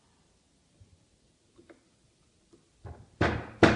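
Wood knocking on wood as the chestnut log and its wooden centre-finding discs are handled on a wooden workbench: a few faint taps, then a cluster of sharp knocks near the end, the last two loudest.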